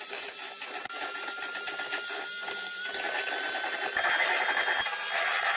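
Electric hand whisk running, its beaters whipping egg whites in a stainless steel bowl toward stiff peaks. The motor whine rises slightly in pitch, and the whisking gets louder from about four seconds in.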